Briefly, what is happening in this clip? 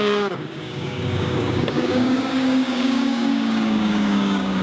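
Historic Formula 1 racing engines at high revs, several cars in turn.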